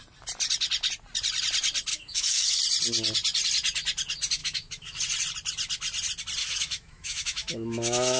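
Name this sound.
common myna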